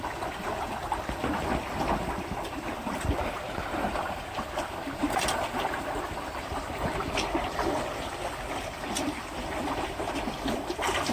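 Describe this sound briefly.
Steady rush of flowing stream water around rocks.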